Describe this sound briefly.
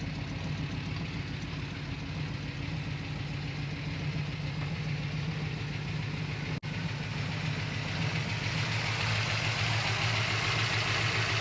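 Chevrolet 350 V8 with headers and dual exhaust idling steadily.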